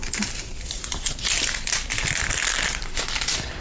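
Plastic crinkling and rustling as hands handle small resealable bags of diamond-painting drills on a plastic-covered canvas, an irregular crackle that is busiest in the middle.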